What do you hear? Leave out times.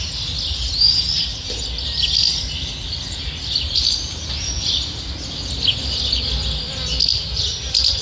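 Outdoor birds chirping and calling in short high notes.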